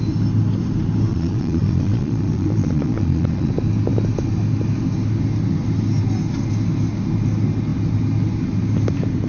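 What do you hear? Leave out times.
Steady low rumble of engines and airframe heard inside the cabin of a Boeing 777-200 as it taxis, with a few faint clicks from the cabin.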